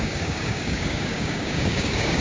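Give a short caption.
Small ocean waves breaking and washing up onto a sandy beach in a steady hiss, with wind buffeting the microphone in low rumbling gusts a few times.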